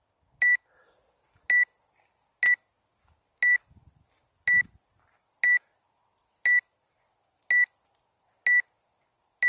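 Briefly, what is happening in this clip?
Workout timer counting down.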